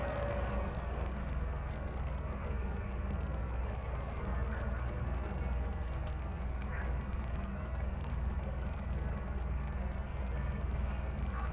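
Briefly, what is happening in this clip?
The Mercedes-Benz OM-904LA four-cylinder turbodiesel of a Mercedes OH-1115L-SB bus running steadily at low revs.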